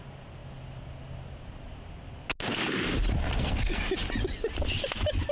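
A single gunshot from a lever-action gun, about two seconds in. It is followed by loud, rough noise with a low rumble and scattered clicks.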